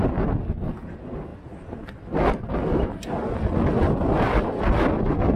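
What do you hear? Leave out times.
Wind rushing and buffeting over the microphone of a camera worn by a jockey at full gallop, with scattered thumps.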